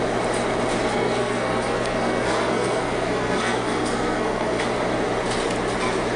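Steady mechanical hum of room air-handling equipment, a constant drone with a low tone under it, with a few faint clicks.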